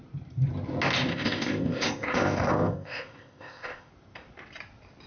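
Steel gear puller and lathe spindle handled on a workbench: a couple of seconds of metal clattering and scraping as the puller is worked off the spindle, then a few light clicks as the parts are handled.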